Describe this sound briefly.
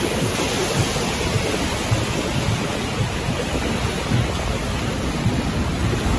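Steady rushing of fast-flowing, turbulent channel water churning past a stone quay wall, with breaking white crests.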